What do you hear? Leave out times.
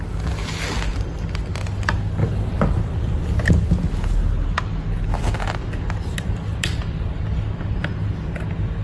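Scattered small metallic clicks, taps and scrapes as two-stroke brushcutter engine parts are handled and fitted by hand.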